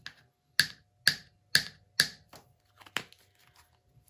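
A series of about seven sharp taps or clicks, roughly two a second, the middle ones loudest, made by something handled out of view.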